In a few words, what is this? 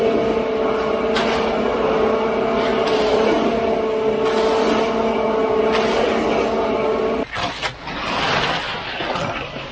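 concrete conveyor truck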